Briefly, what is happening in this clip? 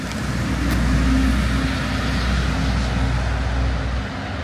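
Road traffic.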